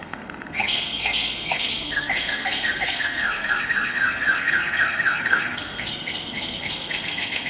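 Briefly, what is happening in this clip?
Goldfinch-shaped wireless doorbell playing one of its birdsong-trill ring tunes: rapid chirps and trills in phrases with short pauses between them.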